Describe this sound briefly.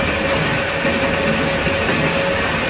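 Drill press running under load, its large twist drill boring into a solid steel shaft.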